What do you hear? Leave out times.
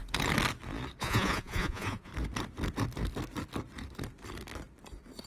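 Serrated bread knife sawing back and forth through a crisp-crusted homemade loaf, a crackling scrape with each stroke.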